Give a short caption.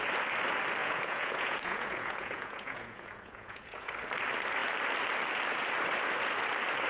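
Large audience applauding steadily.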